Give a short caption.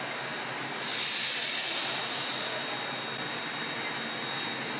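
Rotary label die-cutting and slitting machine running, with a steady mechanical hum and a thin high whine.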